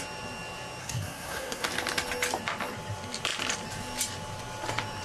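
Scattered light clicks and taps, irregular, as clamps and small plastic parts are handled during a glue-up.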